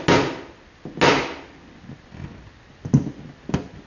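Stud earring post tapping and jabbing the taut skin of an inflated latex balloon: three sharp knocks with short ringing tails in the first second and a half, then a few faint clicks and rubbing sounds.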